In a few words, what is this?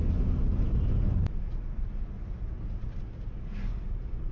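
car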